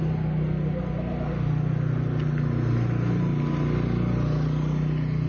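An engine idling steadily: a low, even hum that gets a little louder about one and a half seconds in.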